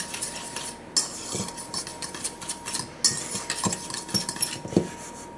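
A small wire whisk stirring dry cake mix (flour, sugar, baking soda, salt) in a stainless steel mixing bowl: a steady scratchy swishing, with a few sharper clinks as the wires hit the metal sides of the bowl.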